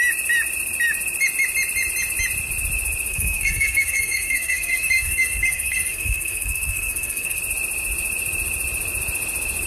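Outdoor nature sounds: a steady high-pitched insect drone, with two runs of quick, evenly repeated chirps, about four or five a second, in the first six seconds. After the chirps stop, the drone goes on alone.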